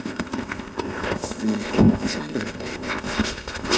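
A styrofoam packing insert being handled and turned over, rubbing and scraping, with a sharp knock about halfway through and another near the end.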